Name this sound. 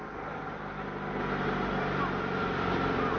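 car engine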